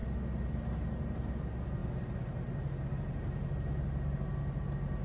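King Long city bus running, heard from inside the passenger cabin: a steady low drivetrain hum whose note shifts upward about two seconds in.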